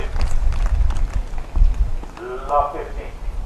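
A person's voice speaking briefly, once at the start and again about two and a half seconds in, over a steady low outdoor rumble.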